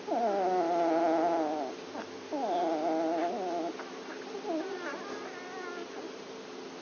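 Beagle puppies whining: three drawn-out, wavering whimpers, the last one weaker, over a faint steady hum.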